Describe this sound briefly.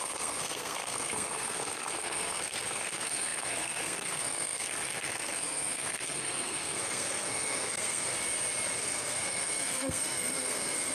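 Rainforest riverside ambience: a steady rushing like running water, with a thin high insect drone above it. It shifts abruptly a few times.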